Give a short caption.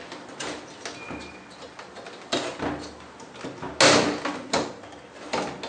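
Scattered clicks and metallic knocks from a screwdriver, loose screws and hands on the sheet-metal chassis of an LG LCD monitor being unscrewed.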